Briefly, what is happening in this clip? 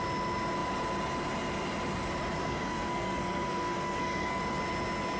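Military helicopter in flight, heard from inside the cabin: a steady, loud drone of rotor and turbine with a high whine held at one pitch.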